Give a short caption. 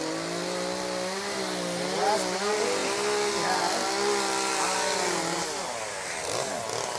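Gas chainsaws cutting into wood for carving.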